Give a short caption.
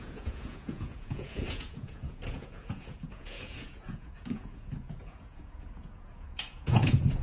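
A dog playing with a ball by a door on a wooden floor: scattered knocks and thumps.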